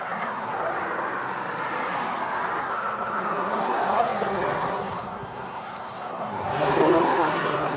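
Ice screw being cranked by hand into hard ice: a continuous grinding of the teeth cutting in, growing louder about six and a half seconds in.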